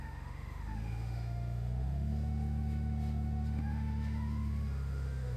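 A Jeep Wrangler's engine working hard under load as the 4x4 climbs a steep, rutted dirt slope. Its low drone swells about half a second in and holds steady, while a high wavering whine rises and falls above it.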